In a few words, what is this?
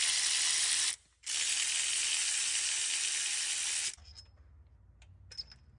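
cordless ratchet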